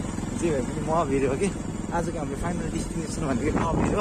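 People talking over a motorcycle engine running steadily at low speed on a rough dirt track.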